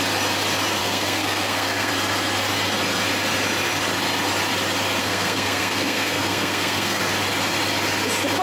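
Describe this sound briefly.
Hyco Cyclone push-button hand dryer running steadily, a loud even rush of air over a low motor hum, with a hand held in the airflow under its nozzle.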